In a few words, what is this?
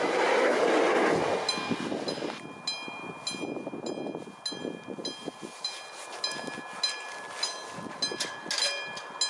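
level crossing bell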